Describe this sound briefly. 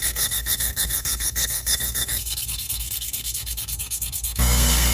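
Metal chuck shell of a Stanley egg beater drill being rubbed back and forth by hand on fine-grit sandpaper: quick scratchy strokes.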